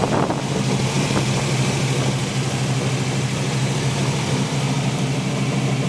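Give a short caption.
Chevrolet 283 small-block V8, fitted with an aftermarket cam and headers, idling steadily.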